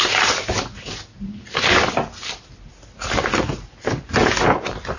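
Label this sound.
paper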